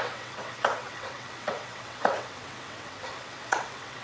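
Sharp, uneven plastic clicks as fingers work the orange nozzle of a squeeze bottle of wood glue, about six in all.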